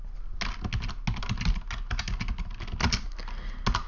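Computer keyboard typing: a rapid, uneven run of key clicks starting about half a second in, as a short word is typed.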